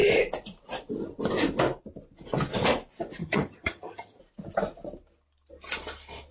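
Cardboard box flaps and plastic-wrapped juicer parts being handled: a run of short rustles, scrapes and knocks as the packaging is opened and a bagged part is lifted out.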